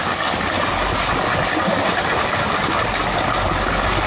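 Fountain jet splashing steadily into a pond, with a low steady hum underneath from about a second in.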